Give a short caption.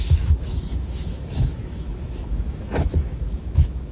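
A wet wipe rubbed across a MacBook Air's screen in short strokes: a series of faint, irregular swishes, with a few soft bumps from the hands on the laptop.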